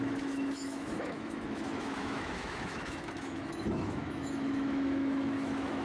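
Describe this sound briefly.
Shark 1100 rebar shear cutting a bundle of steel rebar: a steady hum from the machine, with metallic clatter and jangling as cut bars fall.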